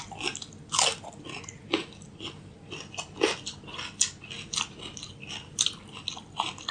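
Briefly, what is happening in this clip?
Raw carrot and cucumber sticks being bitten and chewed.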